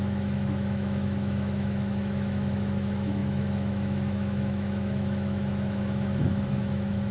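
Steady low machine hum, like a motor running at constant speed, with a brief soft bump about six seconds in.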